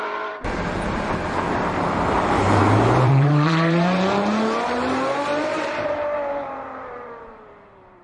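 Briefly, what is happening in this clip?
Lamborghini Aventador V12 engines revving hard, in three clips cut together. In the first and last clips the revs climb in long rising sweeps.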